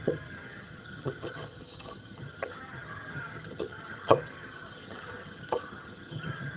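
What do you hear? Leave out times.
Kitchen knife chopping an onion on a wooden butcher-block table.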